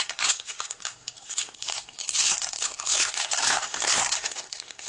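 Foil wrapper of a Pokémon TCG booster pack being torn open and crumpled by hand: a dense run of crinkling crackles and snaps, busiest in the second half.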